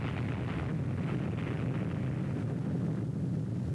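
Steady rumbling roar of an explosion on an old film soundtrack, with no single sharp blast.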